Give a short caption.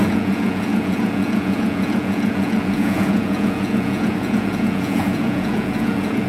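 Electric cleaver-type meat mincing machine (satır kıyma / tantuni machine) running steadily, its motor-driven blades chopping strips of raw meat fed into the hopper into small pieces; a continuous fast-pulsing mechanical hum.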